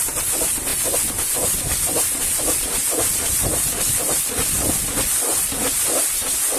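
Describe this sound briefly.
High-pressure washer jet hissing steadily as it blasts water against a truck's tyre and aluminium wheel rim, the spray noise flickering as the lance moves over the wheel.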